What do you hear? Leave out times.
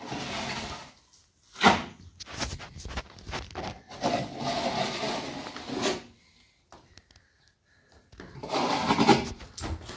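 A steel plastering trowel scraping wet plaster across a wall in long strokes with short pauses between them.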